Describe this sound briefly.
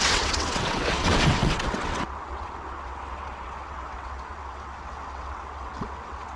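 Wind rumbling on the microphone.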